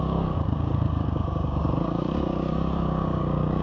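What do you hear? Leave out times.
Honda CRF250X dirt bike's single-cylinder four-stroke engine running under load along a trail, revving up and down with the throttle.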